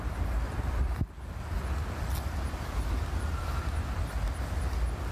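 Wind buffeting a smartphone's built-in microphone during a handheld walk: a steady, gusting low rumble with a brief drop a little under one and a half seconds in.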